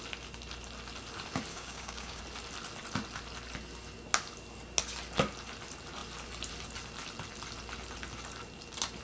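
Metal fork stirring cooked shell pasta in a watery cheese sauce inside a plastic microwave cup. Under a steady soft hiss, the fork gives about half a dozen sharp clicks against the cup.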